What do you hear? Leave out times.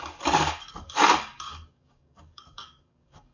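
Gritty potting soil scraped and pressed by a gloved hand in an earthenware pot.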